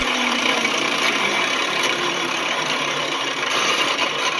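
Angle grinder mounted under a table saw, its cut-off disc spinning down after being switched off; the whine falls slowly in pitch.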